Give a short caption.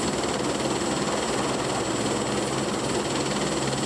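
Helicopter running on deck with its rotors turning but not lifting off: a steady high turbine whine over the fast beat of the rotor blades.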